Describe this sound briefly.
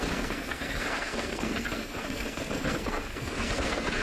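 Mountain bike riding fast over rocky singletrack: a continuous rattle and clatter of tyres rolling over rock and gravel, with many small knocks as the bike jolts over bumps.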